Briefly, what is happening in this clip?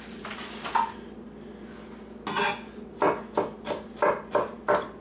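Kitchen knife chopping celery on a cutting board: a few scattered knocks.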